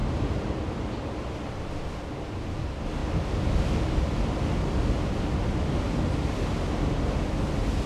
near Kilchiaran Bay on the west coast of Islay is a wonderful blow hole. This recording is an extract from a recording made in a narrow fissure a couple of metres from the main blow hole. I suspended a pair of microphones (omnis based of Primo capsules) fixed to a coat hanger (thanks Chris Watson) into the cavern by about 2 metres recording to an Olympus LS 14.